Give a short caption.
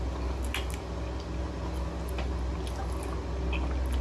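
Close-up chewing and wet mouth sounds of someone eating a mackerel croquette and sweet peas, with a few short sharp clicks scattered through it, over a steady low hum.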